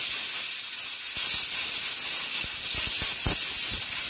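Compressed-air blow gun hissing steadily as it blows out an engine-bay electrical connector, clearing debris from the pins.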